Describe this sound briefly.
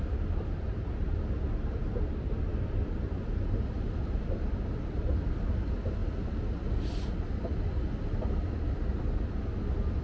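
Steady low rumble of shopping-mall ambience.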